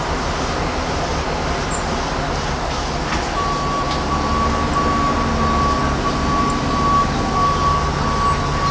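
Low, steady rumble of distant engines, with a thin steady whine joining in about three and a half seconds in.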